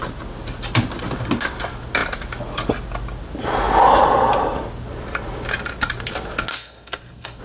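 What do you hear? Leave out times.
Scattered clicks and taps of a laptop's optical DVD drive being handled and snapped back together.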